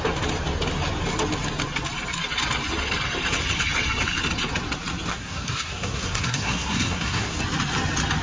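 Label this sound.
truck engine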